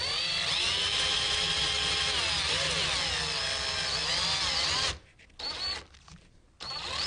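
Electric drill boring a bolt hole through a homemade intake gasket into a wood block: a motor whine for about five seconds that dips in pitch twice under load, then two short bursts near the end.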